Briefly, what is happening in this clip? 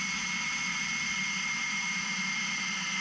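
Superconducting MRI magnet's cryostat venting boiled-off liquid helium during a forced rapid warm-up (quench): a loud, steady rushing hiss with a high whistle that slowly falls in pitch.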